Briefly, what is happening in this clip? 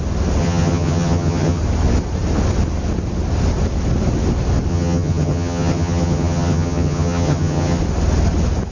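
Wind buffeting the microphone aboard a moving river tour boat, over a steady low drone from the boat and its passage through the water.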